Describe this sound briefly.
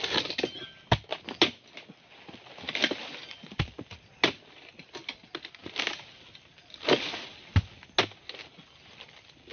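Oil palm harvesting chisel on a long pole jabbed repeatedly into the frond bases of an oil palm.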